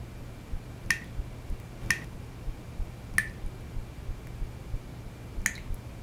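Single drops of liquid plinking into a puddle, four separate drips at uneven gaps, over a faint steady low hum.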